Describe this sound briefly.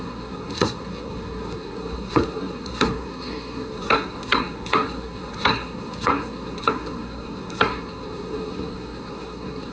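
Chef's knife chopping vegetables on a wooden cutting board: about a dozen sharp, separate knocks of the blade hitting the board at an uneven pace, with a pause after the last one.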